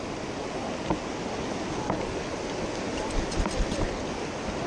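River current rushing over a shallow rocky riffle, a steady rushing noise. Sharp knocks come about once a second, with a quick cluster of them about three and a half seconds in.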